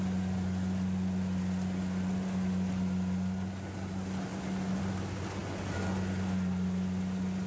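Kubota DC70 combine harvester's diesel engine and threshing drive running steadily while cutting rice. The steady low drone wavers and dips for about two seconds midway, then settles again.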